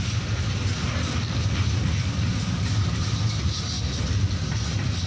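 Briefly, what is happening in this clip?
Container freight wagons rolling past on steel rails: a steady rumble of wheels on track with a rushing hiss and a few faint clicks.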